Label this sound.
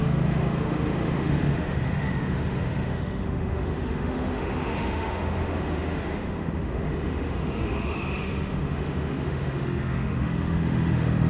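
jet airliner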